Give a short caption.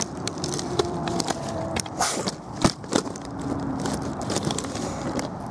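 Dry sticks and leaf litter crackling and scraping in irregular clicks.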